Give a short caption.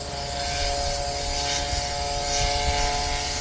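Powered hang glider's engine and propeller droning steadily overhead, with uneven wind rumble on the microphone.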